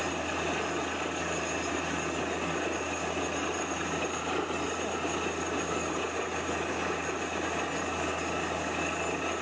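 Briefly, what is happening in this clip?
Truck-mounted borewell drilling rig running steadily while drilling, its engine and air compressor a constant drone, with the hiss of air blasting water and cuttings out of the borehole mouth.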